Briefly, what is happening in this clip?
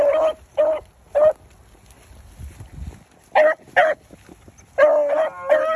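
Rabbit hounds baying on a rabbit's scent trail: bursts of repeated short barks mixed with longer drawn notes, with a couple of brief lulls. The baying is the sign that the hounds are on the track.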